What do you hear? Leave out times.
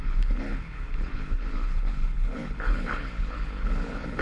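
Off-road motorcycle engine running hard along a bumpy woods trail, its pitch rising and falling with the throttle, over a steady low rumble.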